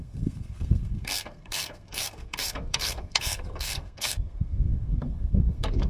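Long-handled hand ratchet clicking through about eight quick return strokes, roughly two a second, then a few more clicks near the end, as a bolt on the dump truck's bed hoist is worked loose. A loud low bump comes just before the end.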